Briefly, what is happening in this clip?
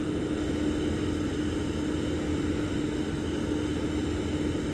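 A steady mechanical drone with one constant low hum tone running under an even hiss, unchanging throughout.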